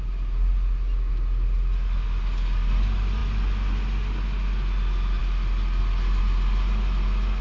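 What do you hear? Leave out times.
Tractor engine running steadily with a low drone while towing a trailer loaded with precast concrete panels, heard from the driver's seat. A few short knocks and rattles come through.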